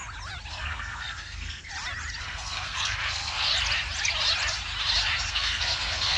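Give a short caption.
Jungle bush quail calling in a dense, chattering chorus that swells and fades in waves.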